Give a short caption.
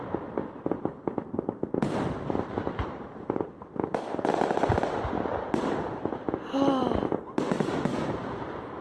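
Fireworks display: aerial shells bursting overhead with sharp reports at irregular intervals, and dense crackling between them.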